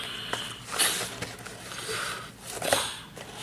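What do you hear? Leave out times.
Cardboard boxes handled and set down on carpet.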